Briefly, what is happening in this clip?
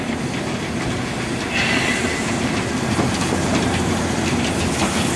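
Double-headed steam tram locomotives approaching and passing, steam hissing and the train running louder as it nears.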